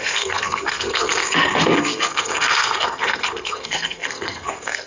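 Wet ground tomato going into hot masala frying in mustard oil in a pan: a steady sizzling hiss with small crackles, with a knock and scrape about one and a half seconds in. The sizzle fades toward the end as the paste cools the pan.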